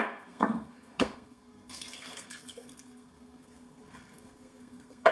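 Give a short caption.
Canned pineapple tidbits and their juice poured from a tin can into a slow cooker's crock.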